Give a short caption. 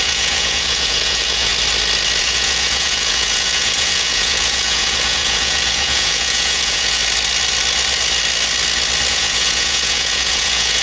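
Stihl MS461 chainsaw's two-stroke engine running at a steady speed, fitted with a swapped-in MS360 ignition coil for a timing check.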